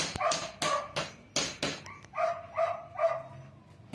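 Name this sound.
dog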